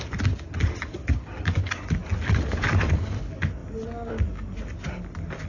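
Akita dogs' claws and paws clicking and tapping on a hard floor in quick, irregular steps as they move about.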